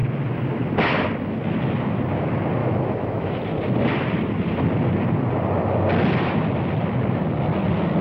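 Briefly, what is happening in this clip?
Battle soundtrack of artillery and gunfire: a continuous dense din of firing.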